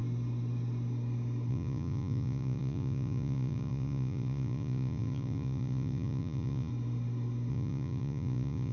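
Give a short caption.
Coleman Evcon mobile home furnace humming steadily during its startup sequence, a motor running while the burner waits to light, with a few faint clicks.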